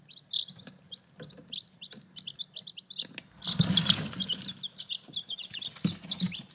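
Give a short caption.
Newly hatched Rhode Island Red chicks peeping: a steady run of short, high cheeps, faint throughout.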